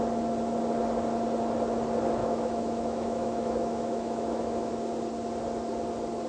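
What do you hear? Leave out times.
Singing bowl ringing out after a single strike: a steady low tone with fainter higher overtones, slowly fading. A soft wind sound swells and falls behind it.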